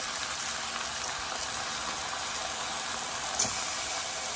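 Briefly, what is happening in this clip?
Pork leg pieces frying in hot oil with sautéed garlic and onion in a stainless steel pan: a steady sizzling hiss, broken now and then by a sharp click or pop as pieces go in and shift.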